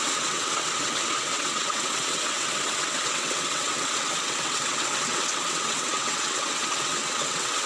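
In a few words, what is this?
stream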